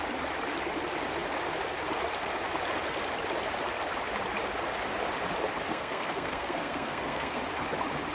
Irrigation waterway, The sound of water, Very hot weather
Zoom H2n MS+ XY